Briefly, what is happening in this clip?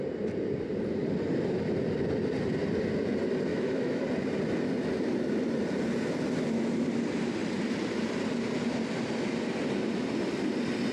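EN57 electric multiple unit pulling away and passing close by, its wheels rumbling and clacking over the rails.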